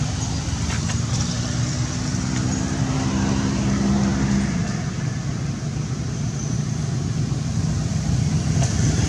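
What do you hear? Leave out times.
A motor engine running steadily, its pitch drifting slowly up and down.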